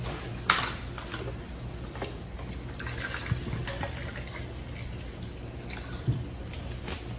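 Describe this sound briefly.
A metal spoon clicking a few times against a ceramic bowl as chili is scooped and eaten.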